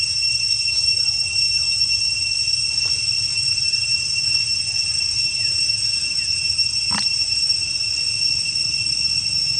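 Steady high-pitched insect drone, held at the same pitch throughout, over a low rumble, with one sharp click near the end.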